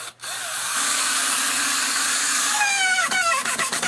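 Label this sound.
power drill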